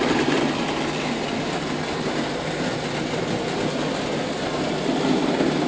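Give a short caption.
Märklin model trains running on the layout's metal track: a steady mechanical whir from the locomotives' small electric motors and wheels.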